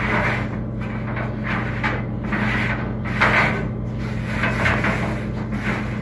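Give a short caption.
Sheet-metal clothes-dryer drum and its drive belt being handled and shifted inside the cabinet: a run of irregular scraping and rubbing noises, with a steady low hum underneath.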